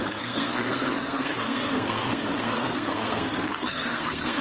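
Cordless drill spinning a whisk mixing paddle through heavily watered groundbait in a plastic bucket, running steadily with an even motor whine.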